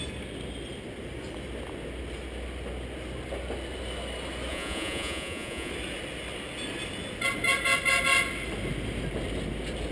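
Hong Kong double-decker tram running along its rails with a steady low rumble. About three-quarters of the way through, its gong rings out in a quick run of about half a dozen strokes lasting roughly a second, the loudest sound here.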